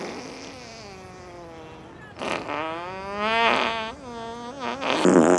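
A talking doll's recorded laugh, drawn out over several seconds, with a wavering pitch that grows louder past the middle.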